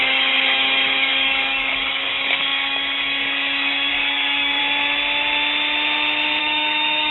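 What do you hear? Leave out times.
Brushed universal motor from a kitchen mixer running unloaded on low-voltage DC, its gear pinions removed: a steady whine over a hiss of brush noise.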